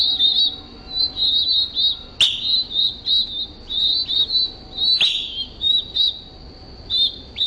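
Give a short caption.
Northern cardinal nestlings begging at the nest: rapid runs of short, high cheeps, repeated throughout.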